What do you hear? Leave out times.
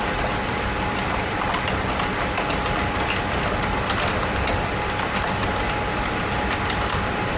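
Computer keyboard keys clicking in irregular runs of typing over a steady background hiss with a faint high whine.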